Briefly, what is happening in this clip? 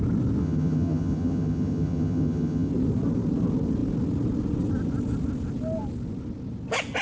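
Field recording of a short-eared owl: a loud, steady low rumble of background noise with a few faint short calls.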